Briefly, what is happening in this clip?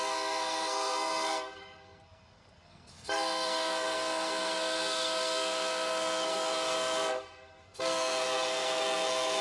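Union Pacific freight locomotive's multi-chime air horn blowing several notes at once.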